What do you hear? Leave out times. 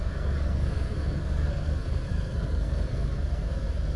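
Scania N94UD double-decker bus under way, heard from on board: a steady low engine and road rumble that swells and eases as it drives.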